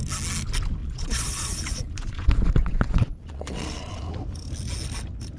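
Mechanical clicking and rubbing of fishing tackle being handled on a kayak, with a spell of heavy low bumping about two seconds in.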